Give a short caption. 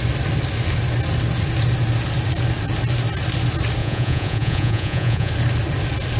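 Pork belly and papaya pieces sizzling in a steel wok while a spatula stirs and scrapes them, over a steady low hum that is the loudest part.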